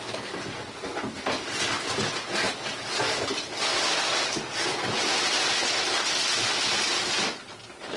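Handling noise from a boxed machete being picked up: rustling packaging and scattered clicks and knocks, busiest in the middle, then a single sharp click near the end.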